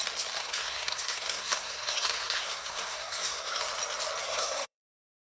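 Dense rattling with many quick clicks and clinks from a small object shaken in the hands. It cuts off suddenly about four and a half seconds in.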